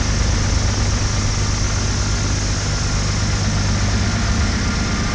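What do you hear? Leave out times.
JICHAI 500 kW biomass-gas generator set's spark-ignited gas engine running steadily at about 1000 rpm under test.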